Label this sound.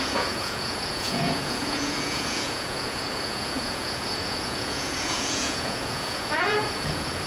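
door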